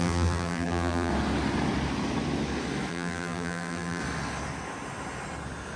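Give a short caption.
2006 Bard wall-hung heat pump running in cool mode: a steady low hum from the compressor with the outdoor fan's rush.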